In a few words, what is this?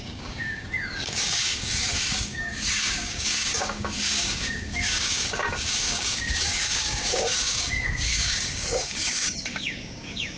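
bag rustling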